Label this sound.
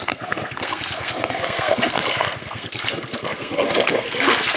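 water splashing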